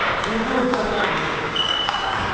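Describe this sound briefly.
Table tennis balls clicking irregularly on bats and tables throughout, over people talking.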